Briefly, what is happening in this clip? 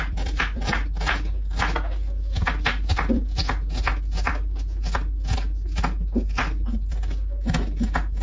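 Kitchen knife chopping capsicum and red onion on a wooden cutting board.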